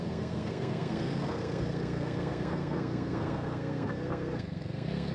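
125 cc motorcycle engine running steadily while riding, heard from on board the bike with wind noise. The engine note changes abruptly about four and a half seconds in.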